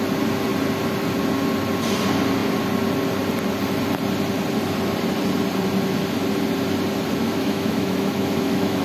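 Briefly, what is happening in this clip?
Hydraulic power unit of a Woodtech CP48/50/1 cold press running with a steady hum as the press platen travels upward.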